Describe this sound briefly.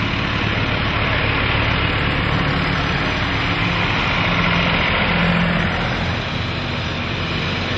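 Engines of vintage farm tractors running as the tractors drive past one after another.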